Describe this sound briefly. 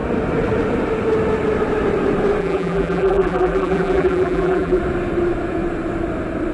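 Moscow metro train running from the inside of a car. The traction motors whine rising in pitch as it pulls away, it runs on more quietly with track noise.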